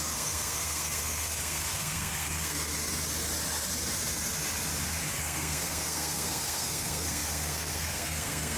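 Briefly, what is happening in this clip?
Carpet-cleaning extraction wand pulling water and air up through its head.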